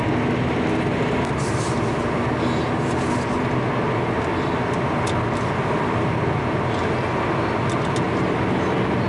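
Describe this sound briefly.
Steady vehicle noise: a constant hum and rumble.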